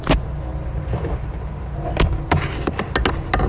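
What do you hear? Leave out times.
Handling noise from the camera being picked up and moved against clothing.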